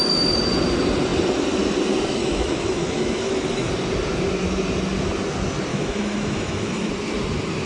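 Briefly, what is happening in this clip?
A PKP Intercity passenger train pulling out of the station, its coaches rolling past in a steady rumble and rattle of wheels on track, behind an EP07 electric locomotive.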